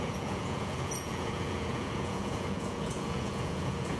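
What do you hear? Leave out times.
CAT 320D2 excavator's diesel engine running steadily under work.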